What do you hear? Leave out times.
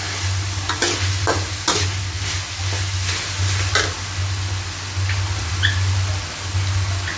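Metal spatula scraping and knocking against a steel wok, in irregular clicks, as small pieces of food are stir-fried sizzling in oil.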